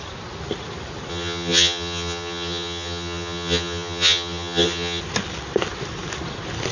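Sharp taps of high-heeled leather boots and a walking stick on stone and gravel, two loud ones about one and a half seconds in and near the middle, then lighter taps about twice a second at walking pace.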